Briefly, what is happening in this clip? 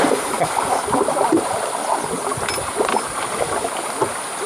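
River water lapping and gurgling against the hull of a boat: a string of irregular soft splashes and plops over a light hiss.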